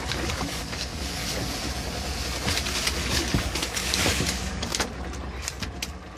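A boat's engine idling with a steady low hum, under a hiss of wind on the microphone and scattered sharp clicks and knocks that come thicker in the second half.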